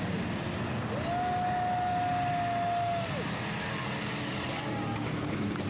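Engines of several spectator-class stock cars running hard around the oval, a continuous mixed engine noise. About half a second in, a single steady held tone rises over it for about two seconds and then drops away.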